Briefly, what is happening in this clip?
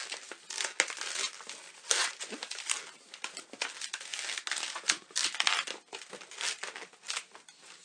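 Latex twisting balloons being handled and twisted into bubbles, the inflated rubber rubbing against itself and the hands in a dense, irregular run of short scratchy squeaks and crinkles.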